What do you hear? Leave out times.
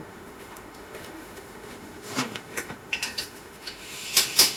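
Steel hand tools clinking and clicking against metal as a nut is worked on a stud of the motorcycle.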